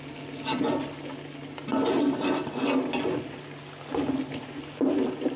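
A ladle scraping and stirring through mutton and onions frying dry in a metal pot, in irregular strokes about once a second, over a light sizzle.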